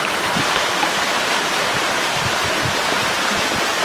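Steady rushing of a rocky mountain stream, with a few faint clicks about half a second to a second in.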